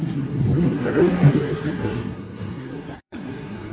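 Vehicle engine noise from an old film's soundtrack, played back over web-conference audio. It fades over the last couple of seconds and drops out briefly about three seconds in.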